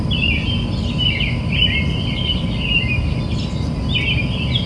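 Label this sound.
animal calls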